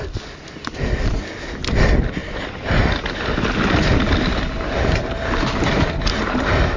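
Mountain bike descending a loose dirt trail: tyres rolling and sliding over loose soil, with the bike rattling and knocking over bumps in an uneven, rushing noise.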